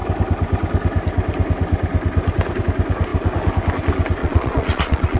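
Honda motorcycle engine running steadily at low revs, an even putter of about ten beats a second, with a few light knocks as the bike rolls down a rutted dirt track.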